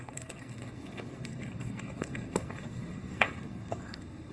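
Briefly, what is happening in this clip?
American Bully dog licking and lapping carrot baby food off a plastic toy spoon.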